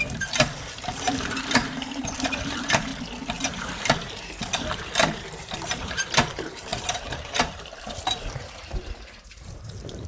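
Cast-iron hand pump being worked: the handle clanks with each stroke, nearly twice a second, over the rush of pumped water. The strokes stop near the end.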